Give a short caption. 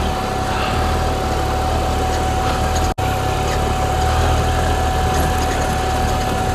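Triumph Explorer XCa's inline three-cylinder engine running at low, varying throttle as the adventure bike is ridden slowly along a rough dirt forest track.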